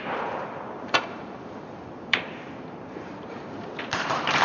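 Snooker cue striking the cue ball with a sharp click about a second in, then a second sharp click of the cue ball hitting an object ball a little over a second later. Audience applause starts near the end.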